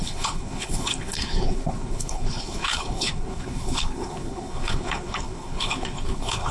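Scattered, irregular clicks of a computer keyboard and mouse, some a little louder than others.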